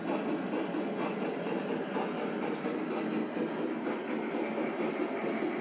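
Several model trains running at once on a multi-level layout: a steady, dense rattle and hum of locomotives and cars rolling over the track.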